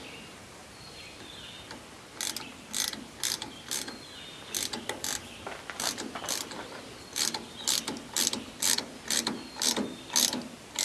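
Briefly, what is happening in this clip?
Hand wrench tightening the nut on a garden tractor's PTO pulley.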